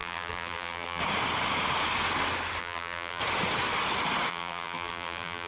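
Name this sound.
ocean waves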